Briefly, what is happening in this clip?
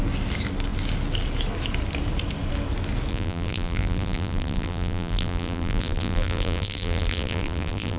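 Soft, irregular crackles and clicks of ASMR hand sounds close to the microphone, over a faint low hum.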